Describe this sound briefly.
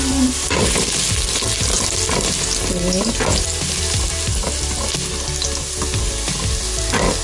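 Minced garlic sizzling in hot oil in a stainless steel pot, stirred with a spatula.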